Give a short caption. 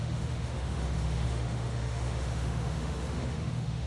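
Speedboat running fast on open water: a steady low drone from its twin Mercury outboard motors under the rush of wind and churning water.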